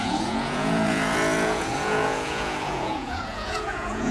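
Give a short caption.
A car doing donuts: its engine revs rise and fall several times over the continuous screech of spinning tires.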